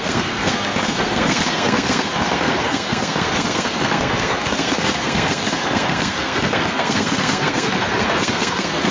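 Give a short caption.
Firework fountain throwing up white sparks and red crackling stars, giving a loud, dense, unbroken crackle of many rapid small pops.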